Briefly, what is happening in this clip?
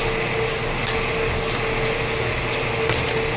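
Baseball cards being flipped through by hand: light ticks and clicks of card edges.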